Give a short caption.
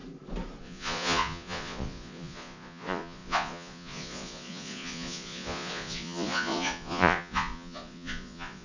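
Water running and splashing at a kitchen sink during cleaning, with scattered knocks and clicks of things being handled.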